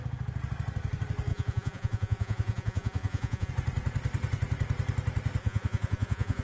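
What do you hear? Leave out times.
Cub Cadet garden tractor engine running steadily under throttle as the tractor is driven.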